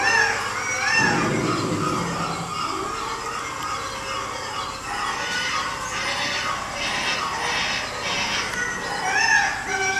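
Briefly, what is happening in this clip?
Exhibit soundscape playing bird calls.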